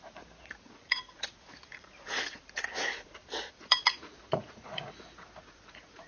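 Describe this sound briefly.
Close-up chewing of a mouthful of rice and stir-fried bolete mushroom, with wet mouth noises and the light clicks of wooden chopsticks against a porcelain rice bowl.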